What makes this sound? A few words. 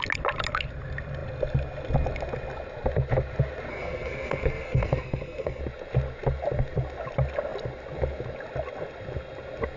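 water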